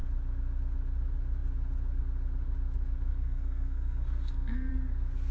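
Car running, heard from inside the cabin: a steady low hum. A short hummed 'mm' from a voice comes about five seconds in.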